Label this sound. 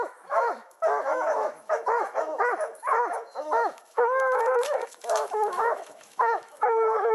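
hound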